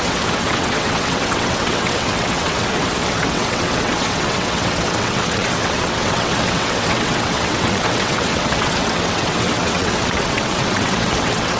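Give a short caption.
Gentle rain falling steadily.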